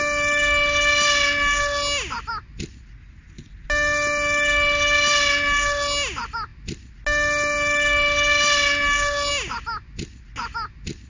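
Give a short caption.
Electric motor and propeller of an RC foam plane whining at a steady pitch.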